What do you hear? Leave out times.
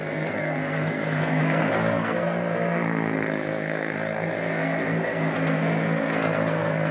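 A vehicle engine runs as it circles the vertical wooden wall of a well-of-death arena, holding a steady pitch.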